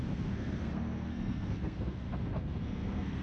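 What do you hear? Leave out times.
An engine running steadily and loudly.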